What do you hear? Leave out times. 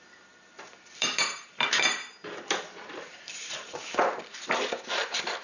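Scissors cutting through a sheet of paper.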